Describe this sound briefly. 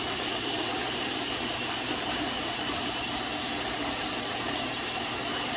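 Electric coffee grinder grinding whole coffee beans.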